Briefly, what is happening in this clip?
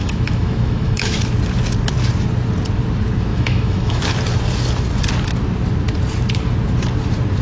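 Jute mallow (saluyot) leaves being picked off their stems by hand, with scattered light snaps and rustles, over a steady low hum.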